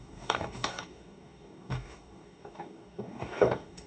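A few short knocks and rubs of objects handled on a wooden tabletop and a slatted placemat, as a marker is set down and scissors are picked up.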